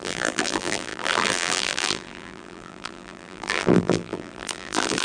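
Cardboard packaging being handled: cardboard sliding and scraping against cardboard as an insert is pulled out of the box, with scattered rustles and a knock about four seconds in.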